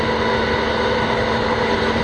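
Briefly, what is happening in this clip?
Steady drone of a moored ferry's engines and onboard machinery: a constant hum with several steady tones over a wash of noise, unchanging throughout.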